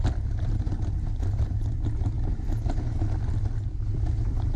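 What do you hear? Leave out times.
Wind buffeting a bike-mounted action camera's microphone and a mountain bike's knobby tyres rolling fast over a dirt trail, a continuous low rumble with frequent clicks and rattles as the bike hits bumps.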